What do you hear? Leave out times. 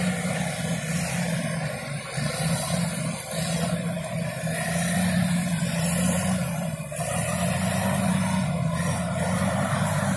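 Heavy diesel engine of a Komatsu hydraulic excavator running hard, its note rising and falling as it works.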